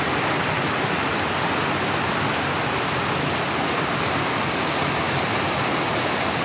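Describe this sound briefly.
A rocky mountain stream rushing over boulders and small cascades: a steady, unbroken rush of water.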